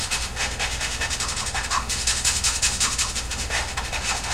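Sharpie marker scrubbing back and forth on paper in quick, repeated strokes, filling in a solid black area.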